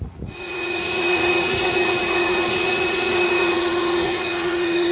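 A vacuum cleaner switched on about half a second in, its motor running at a steady whine, most likely clearing up swarf from drilling and tapping the stove's fixing holes.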